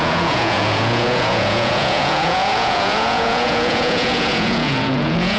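Drift cars' engines revving up and down while their tires squeal through a sideways slide, very loud; the sound cuts off abruptly to silence about five seconds in.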